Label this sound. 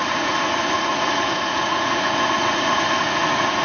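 grinder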